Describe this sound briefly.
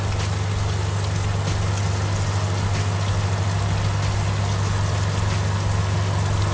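Hot oven running with a steady low hum from its fan, and chicken wings sizzling and crackling on the baking tray.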